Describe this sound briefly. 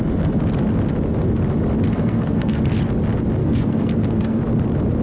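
Hero XPulse 200 4V Pro motorcycle's single-cylinder engine running on the move, with wind rushing over the microphone.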